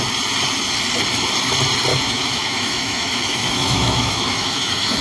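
Mixed vegetables in masala sizzling steadily in a non-stick pan while a silicone spatula stirs them, with a few soft knocks of the spatula against the pan.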